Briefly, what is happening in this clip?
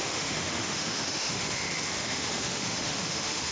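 F/A-18 Super Hornet jet engines running loud, a dense rush with thin high turbine whines that slide slowly in pitch.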